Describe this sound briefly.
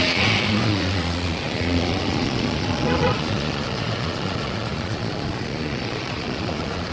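Traffic on a hairpin bend: heavy diesel trucks running slowly, with other vehicles passing.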